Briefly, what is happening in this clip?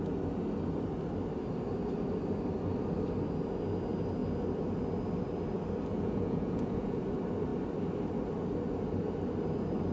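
Steady low rumble of a car's road and engine noise heard inside the cabin while driving.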